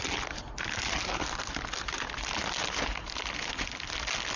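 Plastic packaging crinkling and rustling as it is handled, a continuous run of small crackles.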